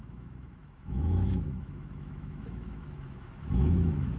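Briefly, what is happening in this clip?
Pickup truck engine revved in a short burst.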